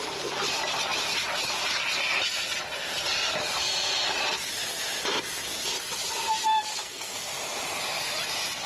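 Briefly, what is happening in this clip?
A pressurised jet hissing loudly and steadily, with a few brief dips, as debris from the old gasket is blasted off the aluminium oil pan of a Northstar V8.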